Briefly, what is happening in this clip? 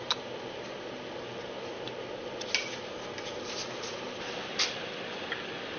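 Light metallic clicks and taps as a machined steel hub is slid on and off an electric motor's shaft and handled, scattered irregularly over a steady background hum.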